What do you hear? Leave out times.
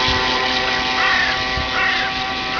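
Small electric motor of an RC model runabout boat, a Kyosho AP-29-type motor, running at a steady speed with a constant multi-tone whine.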